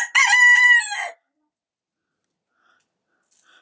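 A bantam rooster crowing once: a single short, high-pitched crow just over a second long at the start, followed by quiet.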